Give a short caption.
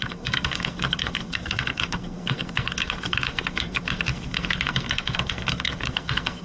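Anne Pro 2 mechanical keyboard fitted with NovelKey Cream switches lubed with Krytox 205g0, typed on steadily on a desk mat: a continuous stream of keystroke clacks with a few brief pauses.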